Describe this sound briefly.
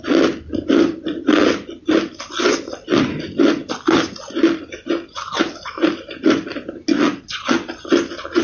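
Crushed ice being bitten and chewed close up.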